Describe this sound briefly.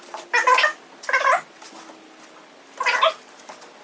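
A cat meowing: three short calls.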